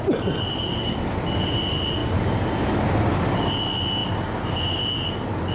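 Building fire alarm sounding a high-pitched beep in groups of three with a pause between groups, the standard temporal-three evacuation pattern, over a steady background rumble.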